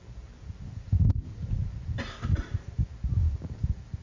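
Handling noise from a handheld microphone: irregular low thumps and bumps as it is moved about, with a loud knock about a second in and a short rushing noise just after two seconds.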